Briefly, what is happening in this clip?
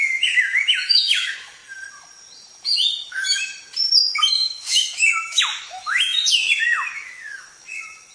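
A samyong songbird singing: a fast, varied run of short chirps and falling whistles, in phrases broken by brief pauses.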